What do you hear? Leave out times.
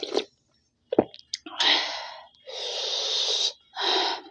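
Close-miked slurping of chicken soup from a spoon.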